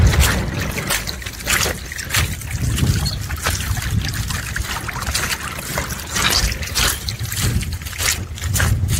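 Rubber muck boots squelching through wet mud and slush: irregular wet footsteps, faint.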